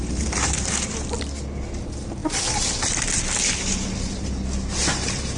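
Lohmann Brown hen clucking as she forages, with bursts of rustling and scratching among the leaves and soil, loudest around the middle.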